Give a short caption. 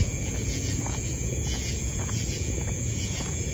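Night insects such as crickets trilling steadily in a high pitch.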